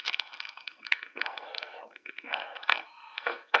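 Foil wrapper of a trading-card pack crinkling and crackling as hands work at tearing it open, a stubborn pack that will not easily rip.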